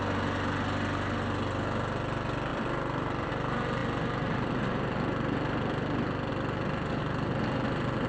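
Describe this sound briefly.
Riding lawn tractor's engine running steadily as it pushes snow with a front plow blade, its engine note stepping up and down a little a few times.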